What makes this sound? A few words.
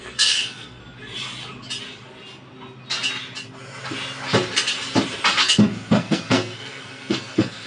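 cookware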